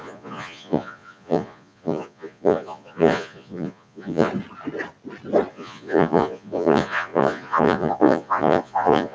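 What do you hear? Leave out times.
Irregular footsteps and shuffling on a hard tiled floor as a group of people walks in and takes their places.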